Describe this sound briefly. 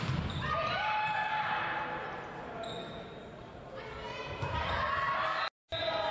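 Volleyball rally in a gymnasium: several sharp thuds of the ball being struck, under continuous shouting from players and spectators. Everything echoes in the large hall.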